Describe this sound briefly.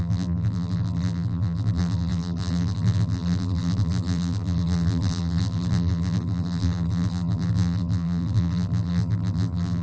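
Steady wind rumble on a bicycle-mounted camera's microphone while riding along a road, mixed with the noise of passing motor traffic.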